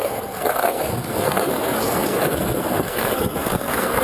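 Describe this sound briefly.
Skateboard wheels rolling over smooth pavement, with sharp clacks of the board popping and landing several times as tricks are done.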